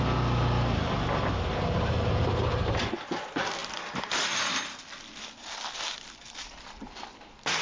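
A vehicle engine running steadily that cuts off about three seconds in, followed by footsteps crunching through dry leaf litter and a wire cage trap rattling as it is carried and set down, with two sharp clatters, the second as the trap lands at the base of a tree.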